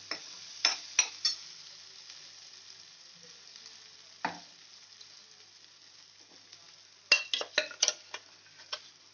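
Ground masala paste frying in oil in a metal kadai with a steady sizzle, while a steel ladle stirs it, clinking and scraping against the pan a few times, in a quick cluster near the end.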